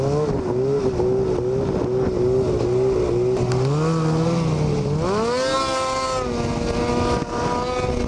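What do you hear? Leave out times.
Snowmobile engine running loud under the rider, its pitch rising and falling with the throttle.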